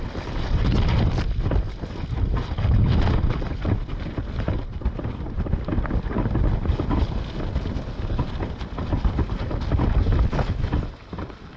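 Mountainboard wheels rolling over a rough, wet dirt trail: a steady rumble and rattle with scattered knocks, and two louder bursts about one and three seconds in.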